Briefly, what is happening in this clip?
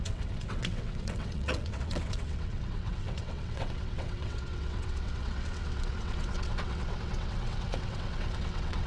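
Thaco truck's diesel engine running steadily at low revs.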